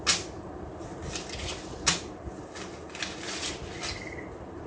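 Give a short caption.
Handling noise: light clicks, taps and rustles of small objects being picked up and fiddled with by hand, scattered irregularly over a steady low room hum.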